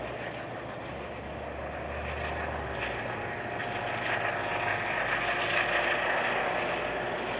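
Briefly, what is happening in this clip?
RAF Juno HT1 (Airbus H135) training helicopter flying low past at rooftop height.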